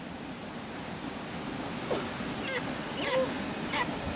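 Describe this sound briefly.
Stream water rushing over rocks, a steady hiss.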